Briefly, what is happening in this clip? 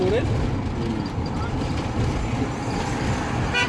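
Steady low rumble of a car's engine and tyres heard from inside the cabin.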